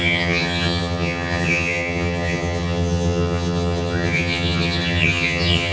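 Birds chirping and calling in short, gliding phrases, with a steady low rumble underneath.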